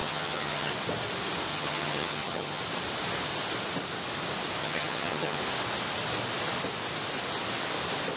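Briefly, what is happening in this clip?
Water rushing steadily down a rocky overflow channel from the mill race's sluice gate, as the race's water is let out past the water wheel to stop it.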